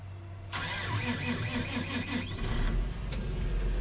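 Tractor's diesel engine being cranked by the starter, pulsing for about two seconds, then catching and settling into a steady idle.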